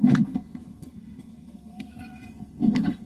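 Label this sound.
sand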